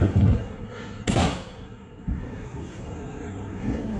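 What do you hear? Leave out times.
Dancers' bodies and feet knocking, thudding and sliding on a hard concrete floor as they fall and roll, in irregular strikes that come in clusters.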